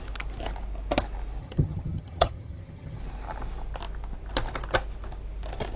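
Small clicks and light rustling of a doll's plastic and card packaging being handled by hand as the doll is worked free of its backing card, with a few sharper clicks spread through.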